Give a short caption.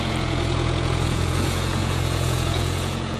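Tractor diesel engine running under load as a front-loader tractor pushes grass up a silage pit.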